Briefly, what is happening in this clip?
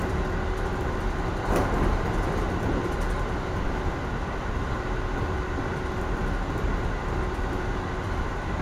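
JR East 415 series electric train running steadily at speed, heard from inside its front cab car: continuous wheel-on-rail running noise with a faint steady whine and a few brief knocks.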